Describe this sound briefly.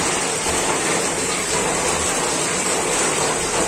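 A steady rushing noise.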